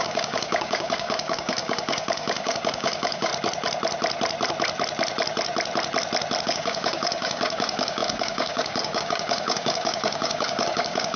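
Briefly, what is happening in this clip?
Self-built model flame-eater (vacuum) hot-air engine running steadily, drawing the burner flame in through its slide valve on each cycle, with a fast, even ticking rhythm and a steady underlying tone.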